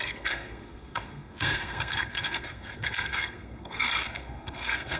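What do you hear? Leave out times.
Small plastic Lego pieces being handled and pressed together on a baseplate: irregular rubbing, scraping and light clicking of plastic on plastic.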